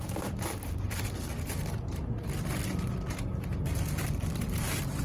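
Packaging being handled while parts are taken out of an unboxed e-bike carton: crinkling and rustling, with a couple of sharp knocks about half a second in and a louder rustle near the end.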